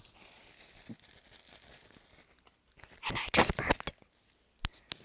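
Clear plastic bag of wrapped candies crinkled right up against the microphone: quiet at first, then a loud burst of crinkling about three seconds in, followed by a few sharp crackles.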